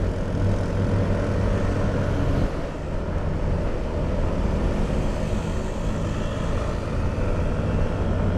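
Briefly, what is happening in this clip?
Vehicle engine and road noise from travelling along a road in traffic: a steady, loud drone whose low engine note shifts up and down now and then.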